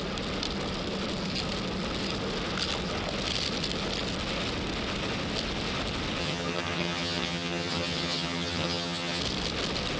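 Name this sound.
wind noise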